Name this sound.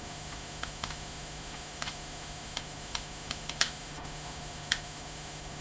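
screwdriver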